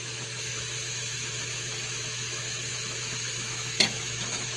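Fish and alugbati broth boiling hard in a pan, a steady bubbling hiss with a low hum under it. One sharp click about four seconds in.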